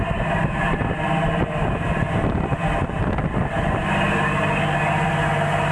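Fishing boat's engine running steadily with an even low drone.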